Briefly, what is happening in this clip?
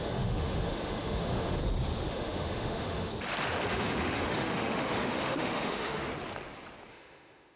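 Wind and rushing water from a Volvo Ocean 65 racing yacht sailing at speed through waves: a steady low rumble with a faint high whine.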